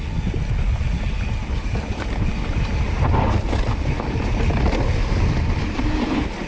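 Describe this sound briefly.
Mountain bike being ridden over a rough trail.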